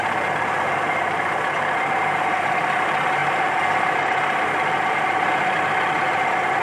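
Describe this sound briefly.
Friction stir welding machine running steadily, a mechanical hum with a high whine over it, while its rotating tool is slowly plunged into the butted plates.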